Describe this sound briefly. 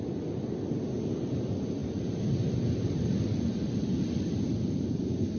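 Storm surf: heavy waves breaking in a continuous low roar that swells and eases several times.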